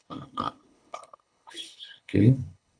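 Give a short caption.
A few faint computer mouse clicks.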